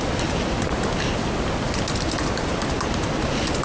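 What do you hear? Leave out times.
Typing on a computer keyboard: short runs of keystrokes with pauses between them.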